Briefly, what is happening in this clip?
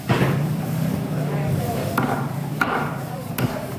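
Heavy cleaver chopping through fish into a wooden chopping block: about seven sharp knocks at uneven intervals as the fish is cut into steaks.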